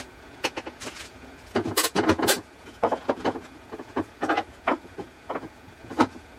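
Bar and pipe clamps being set and tightened on a glued-up wooden shelf: a quiet, irregular run of light clicks and knocks, busiest about one and a half seconds in.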